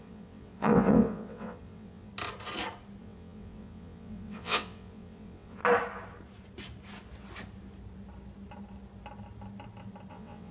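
Steel watchmaker's lathe accessories (tailstock, centres, collets) being handled and set down: a series of sharp metal clinks and knocks, the loudest about a second in and near the middle, with a short scrape between them and faint small ticks in the second half.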